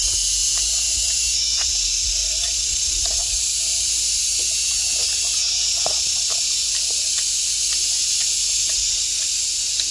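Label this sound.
insects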